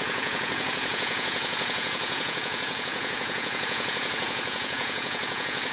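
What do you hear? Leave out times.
A single-cylinder stationary diesel engine runs steadily at speed with a fast, even firing beat. It is driving the water pump that flushes mud up out of a well borehole during drilling.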